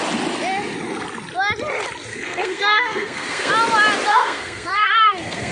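Shallow seawater splashing and small waves breaking at the shore as a child wades and paddles about. A child's high voice calls out briefly several times over the water noise.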